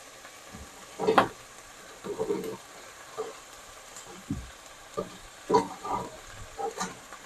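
Pieces of fried chicken being dropped by hand into a steel pot of vegetables cooking on the stove, with scattered light knocks and clinks against the pot and wire rack over a faint, steady sizzle.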